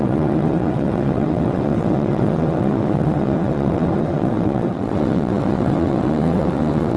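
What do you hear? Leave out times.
Steady cabin noise of a jet airliner in flight, heard from inside the passenger cabin.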